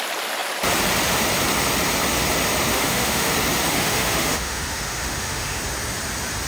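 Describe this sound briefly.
Water of a small waterfall splashing and cascading over mossy rocks in a steady rush.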